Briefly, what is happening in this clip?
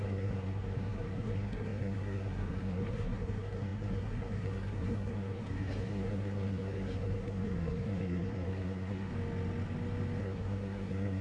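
New Holland backhoe's diesel engine running steadily while it digs a trench and swings to dump, heard from the cab.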